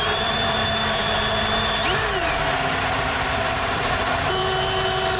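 Electric right-angle drill boring out a snapped seat-mounting bolt in a car's floor pan, running steadily under load. Its motor whine shifts in pitch a few times as the bit bites.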